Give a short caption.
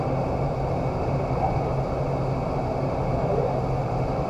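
Indoor vertical wind tunnel running at flying speed.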